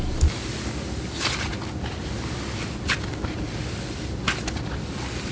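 Dense cloud slime being stretched and pulled apart by hand: faint, with a few soft crackles about a second and a half apart.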